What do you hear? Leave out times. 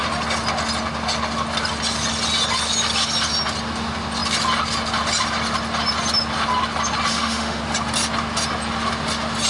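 Komatsu D31A crawler bulldozer's diesel engine running steadily under working load, a constant drone with a rough mechanical rattle over it.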